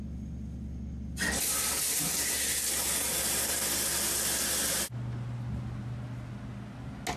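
Shower spray running hard, switching on abruptly about one and a half seconds in and cutting off suddenly some three and a half seconds later, over a steady low hum. A sharp click and a couple of knocks come near the end.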